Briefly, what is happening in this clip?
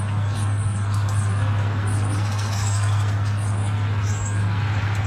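Outdoor ambience.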